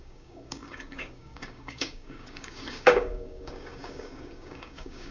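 Close-miked wet chewing and biting of a whole Hot Mama spicy pickle, with many small moist clicks from the mouth and one louder bite about three seconds in.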